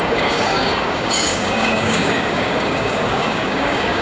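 Steady rushing background noise of an open-air market, with faint indistinct voices.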